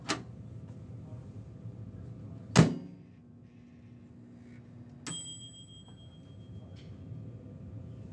Sound effects > Objects / House appliances
microwave sounds
Recorded at work using iPhone voice recorder and processed in Reaper.
bell, microwave, appliance, buttons, closing